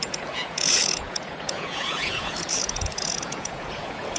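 Spinning fishing reel clicking in irregular bursts as a hooked carp is played in toward the bank.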